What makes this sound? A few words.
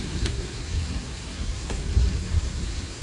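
ticking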